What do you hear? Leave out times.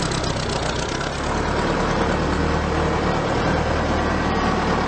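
A farm tractor's engine runs steadily and loudly under load as its front dozer blade pushes and levels loose soil.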